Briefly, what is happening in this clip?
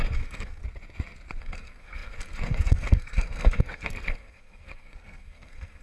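Downhill mountain bike descending a dirt trail, heard from the rider's on-board GoPro: a constant rumble of tyres and wind, broken by many thumps and rattles as the bike's suspension and frame take bumps and roots.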